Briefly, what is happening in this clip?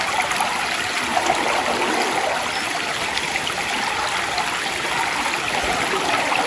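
Shallow woodland river flowing steadily over a stony bed.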